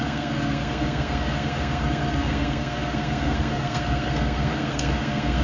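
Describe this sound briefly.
A fan running steadily, a constant hum with a faint steady whine, and a few faint clicks of small engine parts being handled as a carburetor and its linkage are fitted to a small Briggs & Stratton engine.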